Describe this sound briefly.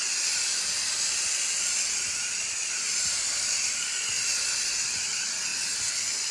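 Coil gun hissing as it sprays foaming cleaner onto a dirty air-conditioner condenser coil.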